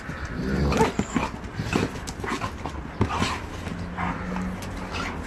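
A German Shepherd and a five-month-old Akita puppy play-fighting, with short whimpering and yipping calls and many brief scuffling noises throughout.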